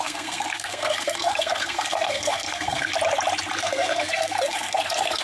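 Water from the pond's filter pump falling in thin streams into a small tub pond, trickling and splashing steadily with small plops and bubbling.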